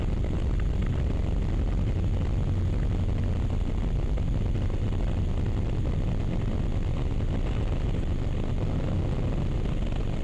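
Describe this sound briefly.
Airbus A319's twin jet engines at takeoff thrust, heard from inside the cabin over the wing. They make a loud, steady, deep rumble, mixed with runway rumble, as the airliner accelerates down the runway on its takeoff roll.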